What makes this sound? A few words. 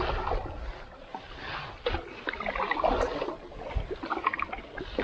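canoe paddle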